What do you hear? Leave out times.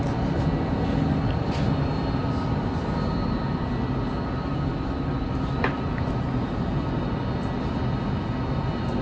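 Steady low rumble and hum of indoor room tone.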